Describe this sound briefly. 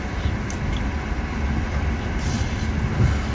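Steady low rumble inside a car's cabin with a faint hiss over it, broken by a few small clicks from someone chewing food.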